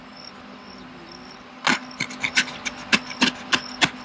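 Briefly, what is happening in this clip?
A knife cutting through the fabric seat of a folding camp stool.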